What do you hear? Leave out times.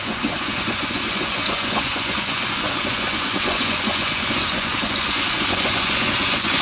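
Raw minced-meat balls sizzling and crackling as they fry in hot oil in a pan.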